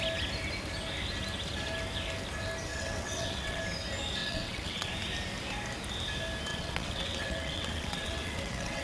Buchenberg, Deutschland - Regentropfen
Es beginnt zu Regen.